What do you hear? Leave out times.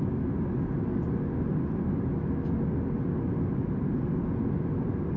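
Steady in-flight cabin noise inside a Boeing 737 MAX 8 airliner: a constant low rush of air and the CFM LEAP-1B engines, with a faint steady hum riding on top.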